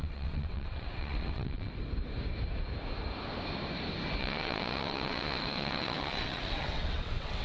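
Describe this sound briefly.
Airbus A400M Atlas's four turboprop engines and eight-bladed propellers droning steadily as the transport aircraft flies low.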